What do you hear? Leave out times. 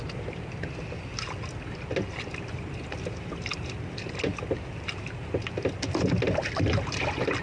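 Water lapping and knocking against the hull of a small wooden outrigger boat at sea: irregular light knocks and small splashes over a steady hiss.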